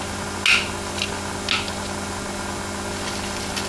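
A plastic parmesan cheese shaker being shaken over a pan of popcorn, giving a few sharp clicks in the first two seconds, over a steady low electrical hum.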